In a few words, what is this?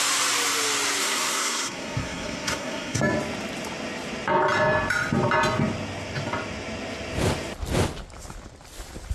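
excavator engine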